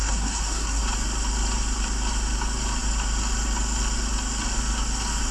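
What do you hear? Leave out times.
Small gasoline engine of a walk-behind airless line striper running steadily.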